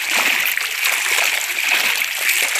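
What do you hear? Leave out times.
Feet wading through shallow floodwater, splashing and sloshing continuously with each irregular step.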